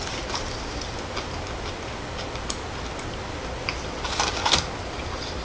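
A man chewing a mouthful of fried chicken sandwich, with scattered faint small clicks and a brief rustle about four and a half seconds in as he handles the sandwich.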